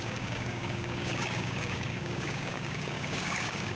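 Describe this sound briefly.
Outdoor ambience over standing floodwater.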